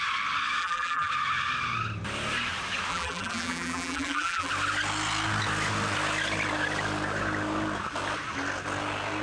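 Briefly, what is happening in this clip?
BMW E36 3 Series cars drifting, the engine revs climbing and falling again and again as the rear tyres spin and squeal.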